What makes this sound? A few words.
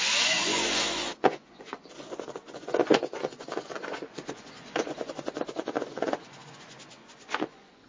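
spray can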